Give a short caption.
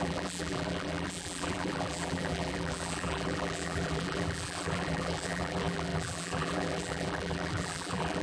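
A 40-inch automatic platen die-cutter running at about 2500 sheets an hour, cutting 2 mm jigsaw-puzzle board.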